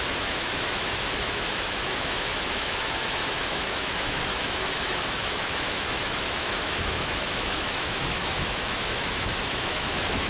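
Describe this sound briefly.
Steady medium-intensity rain falling.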